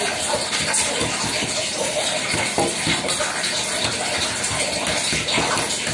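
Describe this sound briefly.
A hand mixing hilsa fish pieces with mustard-poppy paste and oil in a steel bowl: soft wet squelching and sloshing, with a few faint light clicks.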